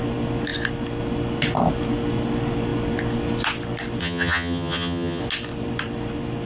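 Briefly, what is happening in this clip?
Light clicks and taps of hard plastic toy dental pieces being handled: a toy dental tool knocking against the teeth of a plastic jaw model, in scattered clusters over a faint steady hum.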